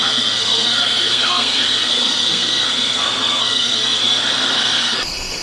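Electric razor buzzing steadily at a fairly low level.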